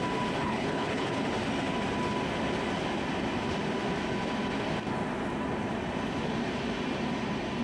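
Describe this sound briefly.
Indian Railways passenger train hauled by a WAP7 electric locomotive rolling past along the platform line.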